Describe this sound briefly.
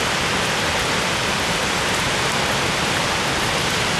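Steady, even hiss of water, unbroken throughout.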